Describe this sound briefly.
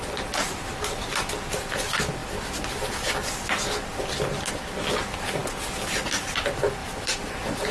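A sheet of printer paper being folded and creased by hand: scattered crisp crackles and taps as the edge is turned over and pressed flat, over a faint steady hum.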